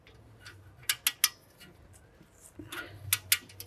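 A few sharp metal clicks from a torque wrench and socket being set on a brake caliper carrier bracket bolt and ratcheted, in two small groups about two seconds apart.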